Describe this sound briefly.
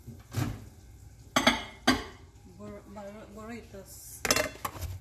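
Metal kitchen utensils clinking and knocking against a frying pan, bowls and a plate in irregular sharp clatters, as okra is turned in the pan.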